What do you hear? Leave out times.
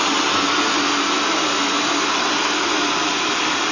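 Xiaomi Mi Robot Vacuum Mop 2S robot vacuum running on a tiled floor: the steady hiss-like drone of its suction fan and brushes, with a few faint ticks.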